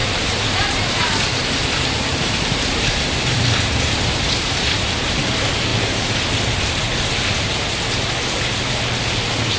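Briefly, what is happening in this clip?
Heavy rain pouring steadily onto wet pavement, a dense even hiss.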